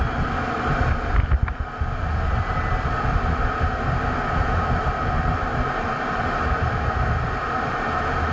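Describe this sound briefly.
In-cockpit noise of a MiG-29 fighter in flight: a steady drone of twin jet engines and rushing air, with a constant high whine over a low rumble.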